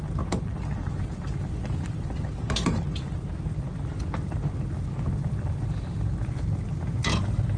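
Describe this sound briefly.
Steel ladle clinking against an aluminium pot and a ceramic bowl as green vegetable soup is scooped and poured out.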